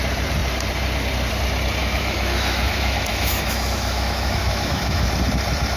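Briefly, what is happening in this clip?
Vauxhall Vivaro van's diesel engine idling steadily.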